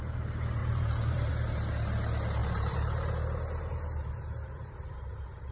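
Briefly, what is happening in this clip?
A procession of tractors driving past one after another, their engines running steadily in a low hum.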